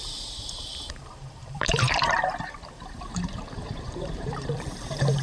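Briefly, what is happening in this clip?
Water sounds.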